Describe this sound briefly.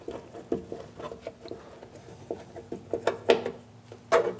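Light clicks, taps and scrapes of a screwdriver working on a contactor and its DIN-rail mounting inside an electrical enclosure, as the contactor is released from the rail.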